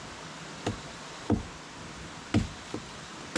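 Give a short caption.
Machete blade chopping into a wooden stick.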